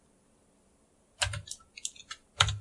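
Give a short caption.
Typing on a computer keyboard.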